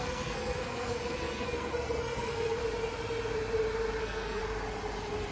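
Stockholm commuter electric multiple unit (SL X60) passing on the tracks: wheels and running noise with a steady electric motor whine that slowly falls in pitch.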